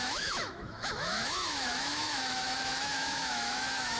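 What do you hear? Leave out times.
Brushless motors and propellers of a GEPRC Cinelog 35 FPV drone whining, heard from its onboard camera, the pitch rising and falling with throttle.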